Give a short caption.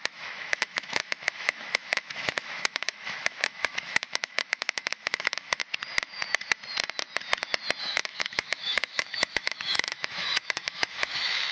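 Starmine fireworks barrage.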